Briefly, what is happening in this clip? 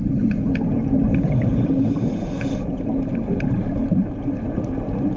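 Underwater sound picked up by a diver's camera: a steady low hum and rumble.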